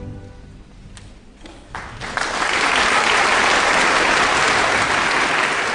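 A short hush, then audience applause breaking out about two seconds in, swelling quickly and holding steady.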